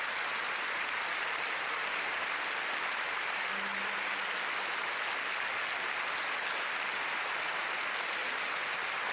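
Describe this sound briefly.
Large concert-hall audience applauding, a dense and steady ovation that begins just after the orchestra's final chord.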